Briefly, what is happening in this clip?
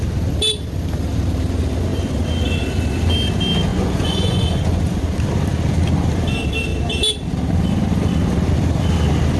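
Riding a motorcycle in town traffic: a steady low engine and road rumble.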